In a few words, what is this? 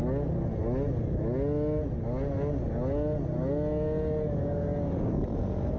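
scooter engine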